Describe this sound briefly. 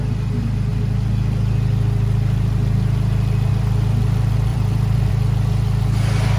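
Abarth 124 Spider's 1.4 MultiAir turbo four-cylinder engine idling steadily at an even pitch.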